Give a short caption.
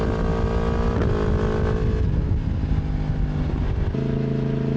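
Yamaha MT-10's crossplane inline-four running through an Akrapovic slip-on exhaust, heard from the back of the bike while riding. The revs hold fairly steady through long stretches, with a few breaks and small steps in pitch.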